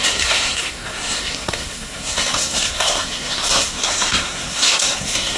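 Irregular light clicking, tapping and rattling of an electric butterfly cat toy's plastic wand and feathers as a cat bats at it, over a steady hiss. The sharpest clicks come about four and a half seconds in and near the end.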